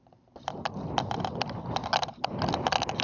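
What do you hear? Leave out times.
Choppy water slapping and splashing against a kayak's hull, with irregular sharp knocks.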